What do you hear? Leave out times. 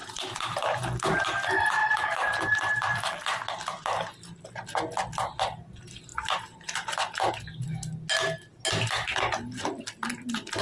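Metal spoon stirring egg and noodles in a glass bowl.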